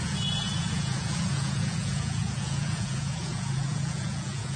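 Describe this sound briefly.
A steady low mechanical hum, like a motor running, over a constant hiss.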